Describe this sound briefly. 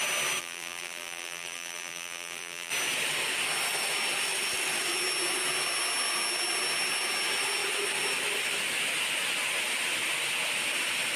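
Elumatec AKS 134 notching saw with its large circular blade running and notching an aluminium profile: a loud, steady hissing machine noise with a high whine.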